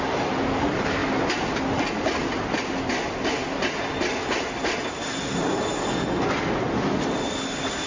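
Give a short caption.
Particleboard production-line machinery running, roller conveyors and forming equipment.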